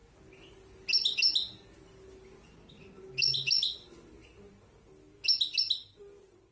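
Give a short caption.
European goldfinch calling.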